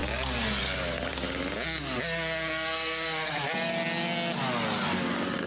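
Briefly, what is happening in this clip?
A 50cc kid's dirt bike engine revving up and down as it is ridden around the track, its pitch rising and falling again and again with each burst of throttle.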